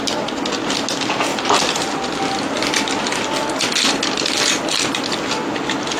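A foil sachet crinkling and tearing as it is opened by hand: a run of small crackles, densest about three to four and a half seconds in.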